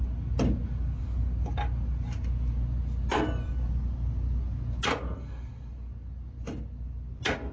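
Hammer blows on a new truck control arm, driving it into its frame mount: about six sharp metal strikes at uneven intervals, the three hardest ringing briefly.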